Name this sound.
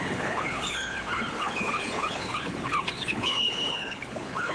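birds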